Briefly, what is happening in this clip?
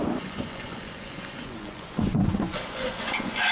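Metal spoons and a slotted ladle scraping and clinking against an aluminium cooking pot as boiled fish are lifted out.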